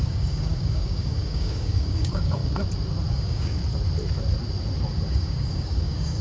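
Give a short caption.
Forest ambience: a steady high-pitched insect drone over a low rumble.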